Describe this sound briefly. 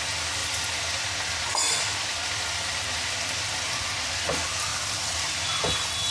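Bamboo shoots and bitter greens stir-frying in a hot pan: a steady sizzle.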